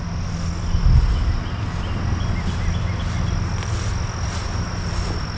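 Insects calling outdoors with a steady high buzz, a few faint chirps, and a low rumble underneath.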